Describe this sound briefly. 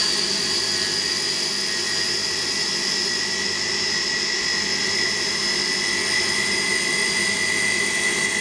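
Small CNC lathe turning Victorian Ash timber with a carbide insert: steady machining noise of the running spindle and the cut.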